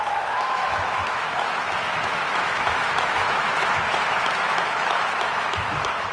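Audience applauding steadily, a dense patter of many hands clapping.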